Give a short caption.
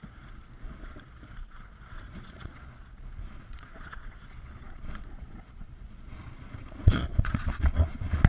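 Wind rumble and handling noise on a body-worn camera's microphone, with rustling and scraping of clothing, rifle sling and scrub as the hunter moves with a scoped rifle.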